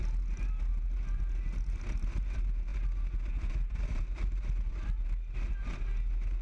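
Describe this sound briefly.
Steady wind rush and motorcycle engine noise at cruising speed, picked up by a camera mounted behind the bike's windshield.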